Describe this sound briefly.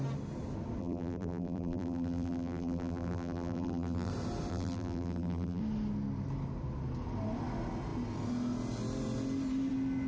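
BMW E36 328i's straight-six engine heard from inside the cabin under hard track driving, its pitch climbing under acceleration and dropping repeatedly at gearshifts and lifts for corners, over steady road and tyre noise.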